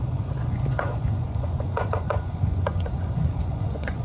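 Wooden spoon stirring chunky vegetable stew in a camping pot, knocking against the pot's rim and sides: single knocks about a second in and near three seconds, and a quick run of three about two seconds in.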